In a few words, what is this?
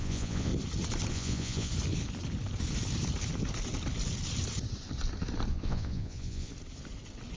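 bicycle brakes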